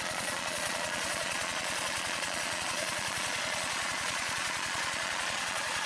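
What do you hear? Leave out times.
Two-wheel hand tractor's single-cylinder diesel engine chugging steadily under load as it ploughs a wet rice paddy.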